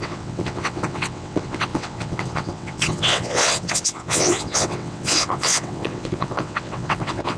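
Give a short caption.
Close-miked chewing of spicy skewered food: many short wet mouth clicks and crunchy bites, with a faint low steady hum underneath.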